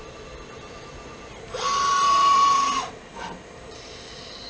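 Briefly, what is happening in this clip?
Two short metallic clicks as the threading tool is loaded into the lathe's toolpost.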